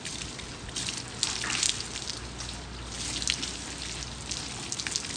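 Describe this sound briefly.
Water from a hand-held hose sprayer hissing and splashing as a lathered dog is rinsed, with irregular splatters and dripping.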